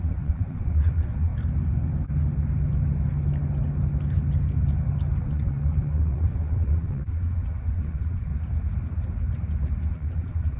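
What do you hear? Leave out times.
Crickets trilling in one steady, unbroken high tone, with a low steady hum underneath.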